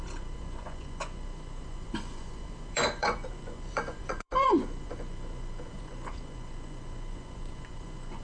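Small clinks of a mug and dishes on a table, with a cluster of sharp clicks about two and a half seconds in and a short falling vocal sound about four and a half seconds in.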